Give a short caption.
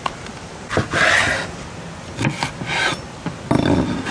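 Chef's knife cutting through pale green sweet peppers on a wooden cutting board.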